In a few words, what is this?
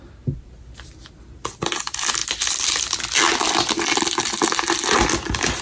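foil wrapper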